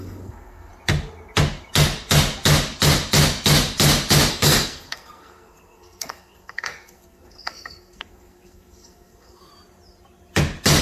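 A hammer tapping the top of a length of PVC pipe to drive a new 6203-2RS ball bearing down the motor shaft of a pool booster pump, the pipe pressing on the bearing's inner race. Two runs of quick, sharp taps, about three a second, with a pause of several seconds between them.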